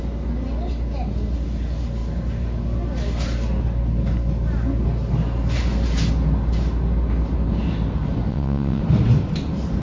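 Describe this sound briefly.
Interior of a Vienna U-Bahn Type V metro car at a station.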